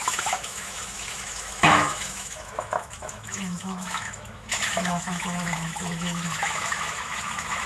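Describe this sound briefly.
Tap water running into a plastic basin of soaking vegetables, with splashes and knocks from time to time as hands move the vegetables in the water.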